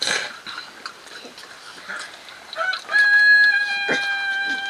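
A rooster crowing once, starting about three seconds in: one long held call that drops off at the end.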